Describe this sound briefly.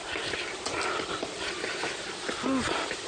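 Footsteps on concrete steps as people climb a stairway, a scatter of short sharp scuffs and taps, with faint snatches of talking in the background.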